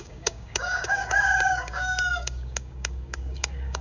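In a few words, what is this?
rooster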